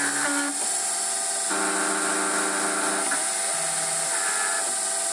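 Emco Compact 5 CNC lathe running a thread-cutting cycle in aluminium. The spindle runs steadily while the axis stepper motors whine in repeating pitched spells, the longest about a second and a half, as the threading tool makes its passes.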